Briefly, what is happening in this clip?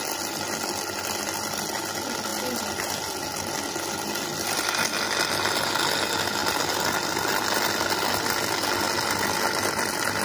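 Mini protein skimmer running on a saltwater aquarium: a steady hiss of its pump and fine air bubbles churning the water.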